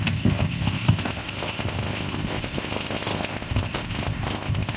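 Heavy rain pattering on a tent, heard from inside: a dense, irregular spatter of small taps over a steady hiss.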